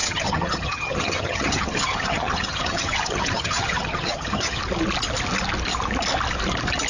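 Water trickling and splashing in a steady run of small irregular splashes, over a low steady hum.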